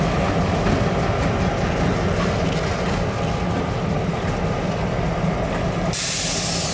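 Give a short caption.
Diesel-electric locomotives running with a steady engine drone as they move along the sidings.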